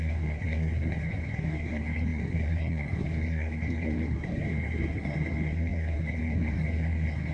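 A 1974 Chrysler New Yorker's 440 big-block V8 idling steadily, heard at the tailpipes of its dual exhaust.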